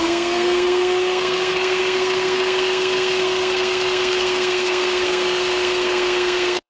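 Jancy magnetic drill's electric motor spinning up with a rising whine, then running at steady speed with a constant whine. It stops abruptly near the end.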